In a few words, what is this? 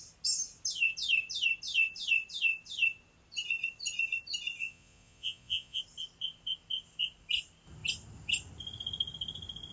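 bird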